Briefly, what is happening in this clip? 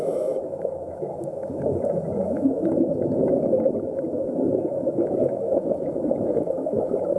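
A scuba diver's regulator breathing underwater.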